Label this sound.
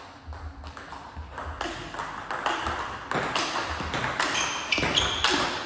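table tennis ball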